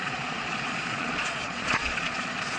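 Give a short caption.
Mountain bike riding fast down a dirt forest trail, heard from an action camera in its housing: steady rolling and rattling noise with frequent small knocks as the bike runs over roots and stones.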